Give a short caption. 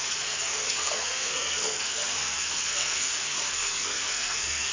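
Water running steadily in a bathroom, a constant even hiss.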